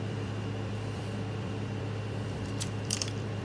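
A steady low electrical-sounding hum with a buzz in it, with a brief rustle about two and a half seconds in.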